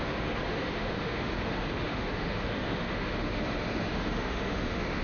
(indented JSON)
{
  "title": "Tongxiao Station, 苗栗縣通霄鎮 - At the station platform",
  "date": "2017-03-24 12:05:00",
  "description": "At the station platform, Train arrived",
  "latitude": "24.49",
  "longitude": "120.68",
  "altitude": "12",
  "timezone": "Asia/Taipei"
}